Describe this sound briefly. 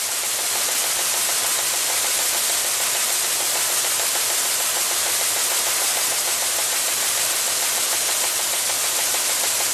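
Yuanrox high-speed can body welding machine running at production speed.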